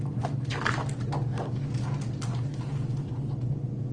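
Pages of a hardcover picture book being turned by hand: a run of soft paper rustles and crackles over the first two and a half seconds, over a steady low hum.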